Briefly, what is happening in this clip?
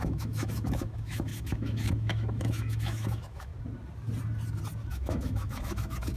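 Cloth rag rubbing over the plastic air-filter housing cover of a scooter in quick repeated wiping strokes, with a few sharper clicks.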